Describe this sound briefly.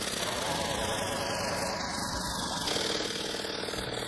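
Air-over-hydraulic pump running with a fast, even pulsing as it drives the hydraulic cylinder that bends the tube on a JD Squared Model 3 tube bender.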